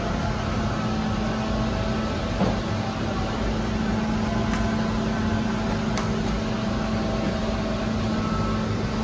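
Steady electric hum of bakery machinery running, with one sharp knock about two and a half seconds in and a couple of faint clicks later.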